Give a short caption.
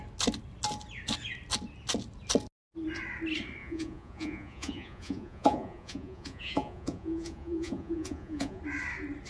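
Wooden pestle pounding boiled green peas in a clay mortar.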